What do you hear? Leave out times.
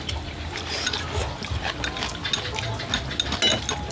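Chopsticks and spoons clicking and clinking against ceramic bowls and plates during eating: a scattering of light clicks.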